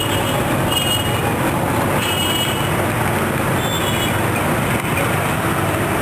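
Steady, loud background noise of street traffic, with brief high-pitched tones recurring every second or so.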